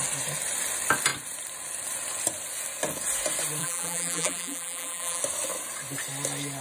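Peeled tomatoes, grated ginger and garlic sizzling in hot oil with fried onion and eggplant in a steel pot, stirred with a spoon that scrapes and knocks against the pot now and then.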